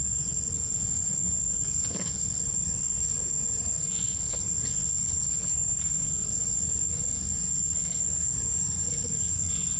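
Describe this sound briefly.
Insects shrilling steadily on one high pitch over a low rumble.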